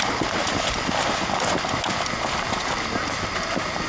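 Footsteps on sand, irregular soft taps that fade slightly as the walkers move away, with one sharper click about halfway through.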